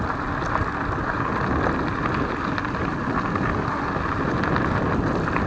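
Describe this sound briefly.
Mountain bike riding along a gravel path.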